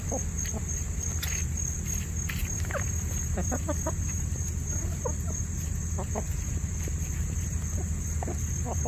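A hen and a turkey feeding on wasp comb: one short call right at the start, then scattered soft clucks and pecks.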